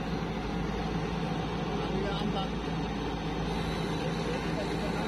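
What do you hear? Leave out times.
Diesel engine of a JCB 3DX backhoe loader running steadily as the machine drives through mud with its front bucket down.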